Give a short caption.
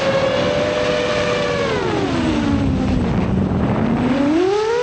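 A 6-inch FPV quadcopter's iFlight Xing brushless motors and propellers whine at a steady pitch.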